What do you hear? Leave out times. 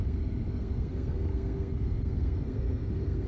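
LG Multi V5 outdoor unit running, a steady low rumble with a constant hum over it.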